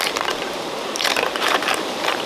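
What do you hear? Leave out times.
Small wood fire crackling under a clay cooking pot, irregular sharp pops and snaps over a steady low hiss.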